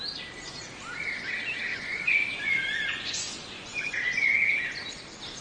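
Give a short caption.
Wild songbirds chirping and singing short phrases over a steady outdoor background hiss.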